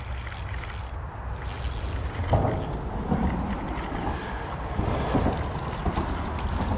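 Wind buffeting the microphone in a steady low rumble, with a brief knock about two and a half seconds in and small rustles and knocks after it.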